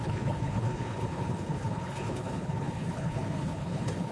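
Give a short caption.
Engine and road noise of a moving van, heard from inside the cabin.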